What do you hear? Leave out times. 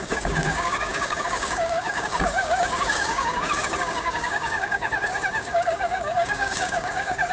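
Redcat Gen7 RC crawler's electric motor and gear drivetrain whining steadily, the pitch wavering constantly as the throttle and load change over rough ground, with a few brief knocks from the truck bumping over rocks.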